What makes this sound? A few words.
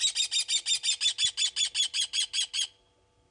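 lapwing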